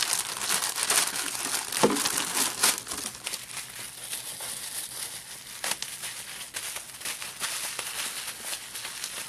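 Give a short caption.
Packaging crinkling and rustling continuously as the pieces of a boxed figure are unwrapped by hand.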